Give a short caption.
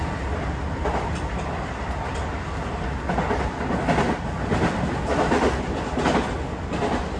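Tokyo Metro 18000 series electric train running at speed, heard from inside the driver's cab: a steady rumble with wheels clicking over rail joints.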